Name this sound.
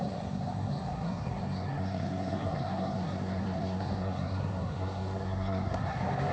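light aircraft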